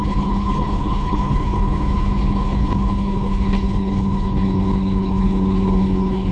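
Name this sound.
helicopter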